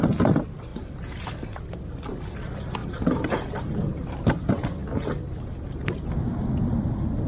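Steady low wind rumble on the microphone, with a louder burst of handling noise right at the start. Scattered small knocks and clicks follow as an angler in a kayak handles fish, hook and line.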